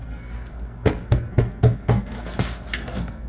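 A quick run of about six sharp knocks and thumps from a cardboard shipping box being handled and opened, starting about half a second in and over within two seconds.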